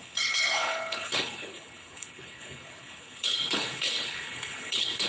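A metal ladle and spatula scraping and knocking against a wok as fried shredded egg is scooped up and pressed in the ladle. One knock about half a second in rings clearly for nearly a second, and more clusters of clinks and scrapes come later.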